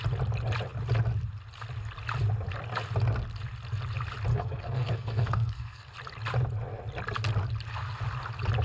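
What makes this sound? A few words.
rushing noise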